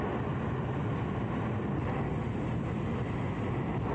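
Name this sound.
balloon burner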